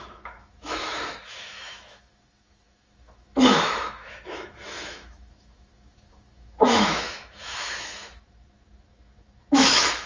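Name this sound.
breathing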